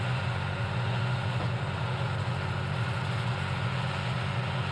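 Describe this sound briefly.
John Deere tractor's diesel engine running at a steady speed under load while pulling a round baler, a constant low hum with no change in pitch.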